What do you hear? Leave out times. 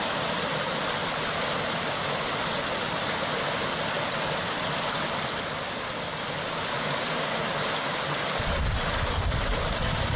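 Mountain stream running: a steady, even rush of flowing water.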